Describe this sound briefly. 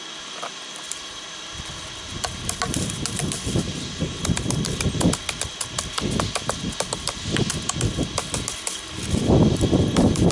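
Hand tools cutting into a bay tree's wood.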